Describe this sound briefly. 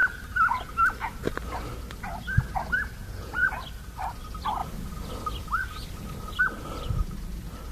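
Hunting hounds baying faintly while running a hare.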